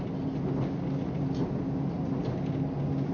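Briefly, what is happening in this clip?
Inside a KiHa 54 diesel railcar under way: a steady diesel engine drone with the wheels clicking over rail joints.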